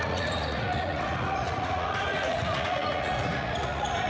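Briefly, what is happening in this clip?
A basketball bouncing on an indoor court during a game, with steady crowd chatter echoing in a large gymnasium.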